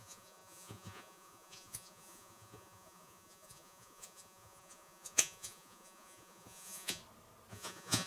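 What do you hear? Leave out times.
K'nex plastic rods and connectors clicking and snapping together as they are fitted by hand. The clicks are sparse and irregular.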